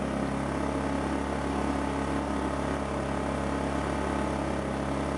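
Harbor Freight Predator inverter generator's small engine running steadily at an even speed while its three-way fuel valve is switched from the main tank over to a remote fuel tank.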